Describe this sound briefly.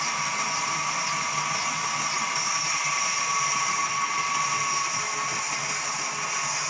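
Large sawmill band saw running as its blade cuts lengthwise through a big log: a loud, steady machine whine that holds throughout.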